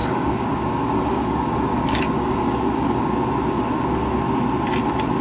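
Steady low background hum of a small room, with a brief hiss at the very start and a few faint clicks as a plastic supplement bottle is handled.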